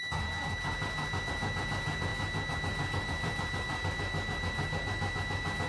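Heavy-duty Detroit Diesel inline-six truck engine fires about a third of a second in and runs at idle with a rapid, even pulse. This is the first start after injector cup replacement with the fuel system refilled. A steady high-pitched tone runs underneath.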